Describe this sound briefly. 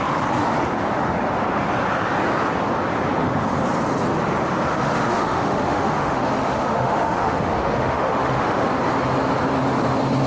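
Road traffic passing.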